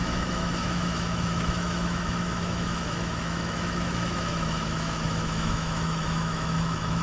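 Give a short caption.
A boat engine running steadily under way: a constant low drone over a steady rushing noise.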